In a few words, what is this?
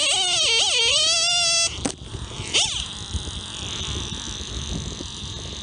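kazoo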